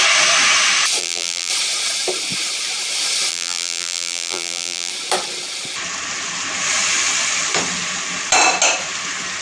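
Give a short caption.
Onions in oil with a little water and ground spices, sizzling in a non-stick wok while a spatula stirs them.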